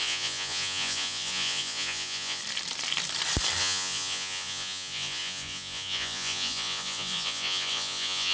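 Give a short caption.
Chicken thighs frying in hot oil in a pan: a steady sizzle thick with small crackles of spitting oil.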